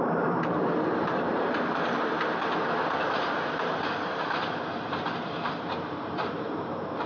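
Red Arrows BAE Hawk T1 jets in display formation: a broad jet roar, loudest at the start and fading away over the following seconds. A scatter of sharp clicks runs through it from about half a second in.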